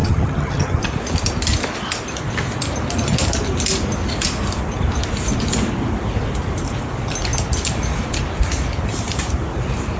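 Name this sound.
climbing gear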